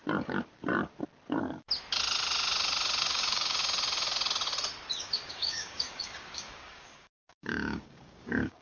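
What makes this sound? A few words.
animal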